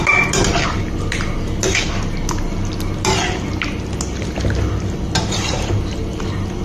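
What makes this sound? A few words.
spatula and pan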